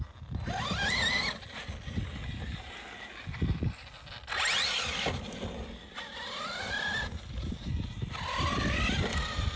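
ARRMA 6S brushless RC car motor whining up in pitch in four throttle bursts, over the rough rumble of tyres on the ground with a few knocks. The sound cuts off abruptly near the end.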